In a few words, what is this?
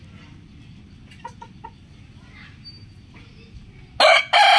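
rooster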